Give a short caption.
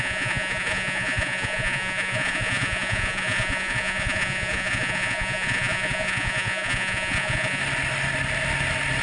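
Helicopter in flight: the steady drone of its engine and rotors, holding an even pitch and level throughout.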